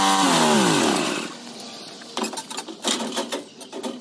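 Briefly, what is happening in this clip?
John Deere Z375R zero-turn mower's V-twin engine running steadily.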